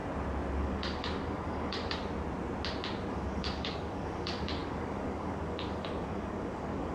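Buttons on a handheld remote control clicking: six presses about a second apart, each a sharp double click as the button goes down and comes back up. A faint steady low hum lies underneath.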